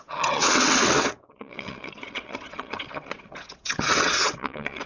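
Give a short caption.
Close-miked eating sounds: wet chewing of ramyeon noodles and toppings.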